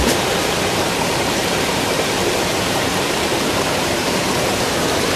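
Shallow rocky stream rushing steadily over stones, with a brief low thump just after the start.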